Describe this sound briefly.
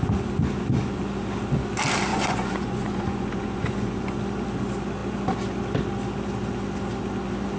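Hands pressing and patting pieces of crumbly sugar cookie dough onto a countertop: scattered soft knocks and taps.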